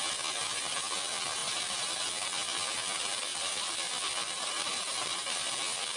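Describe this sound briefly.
Flower-pot fountain firework (pookutti) burning, with a loud, steady hiss as it sprays a column of sparks.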